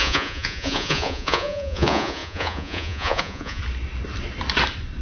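Cardboard box and product packaging being handled and unpacked: a run of rustles, scrapes and knocks of cardboard, with a brief falling squeak about two seconds in.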